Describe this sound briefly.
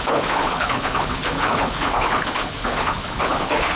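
Light rain and steady dripping, with a constant patter of small drops, while chickens make low murmuring calls.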